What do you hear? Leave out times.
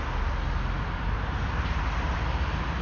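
Street traffic passing on a rain-wet road: tyre hiss swelling and fading as vehicles go by, over a low engine rumble.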